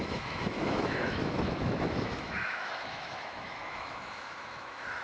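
Wind buffeting the microphone in gusts: a heavy, uneven rumble for the first couple of seconds, then easing to a lighter rush.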